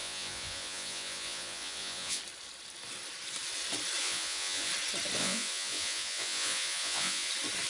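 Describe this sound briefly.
Sauced chicken pieces sizzling in a nonstick frying pan while a slotted spatula scrapes and turns them.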